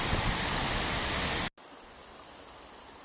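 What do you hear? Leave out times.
Small waterfall cascading over rocks in a woodland stream: a loud, steady rush of water that starts and stops abruptly.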